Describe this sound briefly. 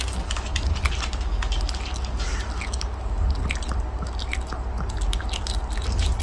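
A small dog chewing and biting on a piece of raw chicken held in a hand, with many short, irregular clicks and crunches of its teeth on the meat.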